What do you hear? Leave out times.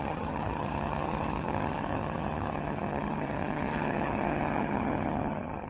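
Massey Ferguson 385 tractor's four-cylinder diesel engine running steadily under load as its front blade pushes soil.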